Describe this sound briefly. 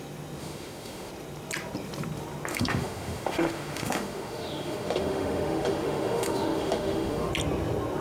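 A hand mixing rice with fish curry on a metal plate: soft wet squishing, with scattered sharp clicks of fingers and nails against the plate.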